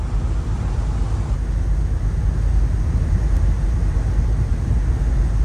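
Wind buffeting the microphone on the open deck of a ship at sea: a loud, steady low rumble with a hiss above it.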